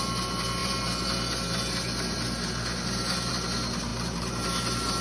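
Bandsaw running steadily while a cedar board is fed through it, with the whir of its dust collection: a constant machine hum and hiss that does not change.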